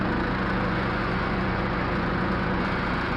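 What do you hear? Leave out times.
Rental go-kart's engine heard on board.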